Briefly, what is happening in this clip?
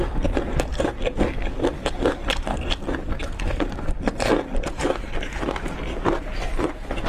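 Close-miked biting and chewing of crispy breaded fried chicken, a continuous run of crunches and crackles.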